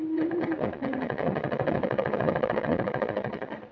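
Sewing machine stitching cloth: a rapid, even clatter of needle strokes that starts about half a second in and stops just before the end.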